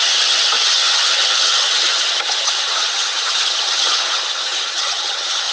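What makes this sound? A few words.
whitewater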